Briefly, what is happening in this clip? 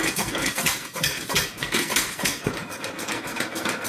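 Gould, Shapley & Muir hopper-cooled single-cylinder hit-and-miss engine catching after a hand crank and running on its own.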